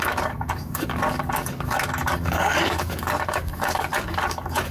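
Socket ratchet and metal fastener handled behind a car's front wheel: irregular sharp clicks with a short stretch of scraping in the middle, over a steady low hum.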